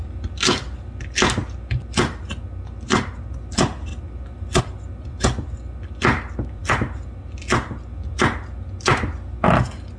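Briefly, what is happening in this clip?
Kitchen knife chopping chili peppers on a wooden cutting board.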